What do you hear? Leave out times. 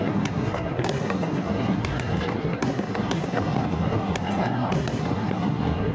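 Aerial fireworks display by Pirotecnia Valenciana: a dense, unbroken barrage of shell bursts and crackling.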